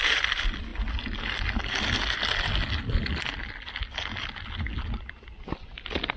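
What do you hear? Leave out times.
Thin plastic bag crinkling and rustling while it is handled with live crabs inside.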